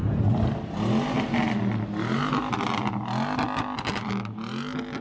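Car engine revved up and down over and over, its pitch rising and falling several times in quick succession.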